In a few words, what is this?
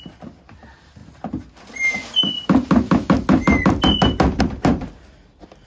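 root ball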